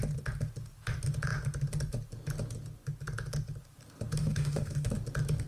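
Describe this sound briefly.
Typing on a computer keyboard.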